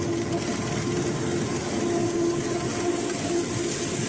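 Krone BigX 780 self-propelled forage harvester running under load while chopping maize: a steady, loud mechanical drone with a steady humming note over it.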